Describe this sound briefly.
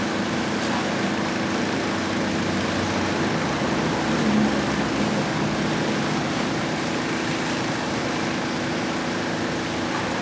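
Steady low machine hum under an even hiss, unchanging throughout.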